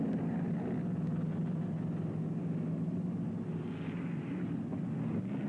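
Offshore racing powerboat engines running, a steady low drone that steps up in pitch near the end.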